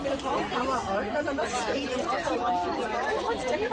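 Overlapping chatter of several children and adults talking at once, with no single clear speaker.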